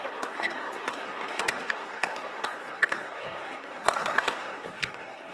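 Badminton rally sounds in an arena: irregular sharp taps of rackets striking the shuttlecock and short squeaks of court shoes, over a steady hall murmur.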